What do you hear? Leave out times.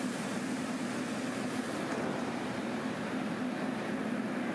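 Class 81 (Metrowagonmash) Soviet-built metro train running into the platform and stopping, with a steady hum throughout.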